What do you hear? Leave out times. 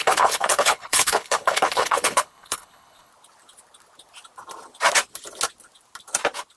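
Gouge cutting chips out of a beech block: short crunching, scraping cuts with long quiet gaps. A few single clicks come early.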